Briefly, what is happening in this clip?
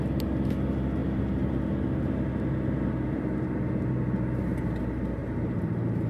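Car engine and road noise heard from inside the cabin while driving.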